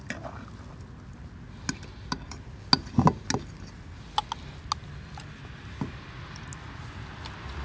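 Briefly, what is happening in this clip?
Irregular light clicks and taps of a utensil against a glass jar, with wet sounds from the home-canned beef stew and its broth.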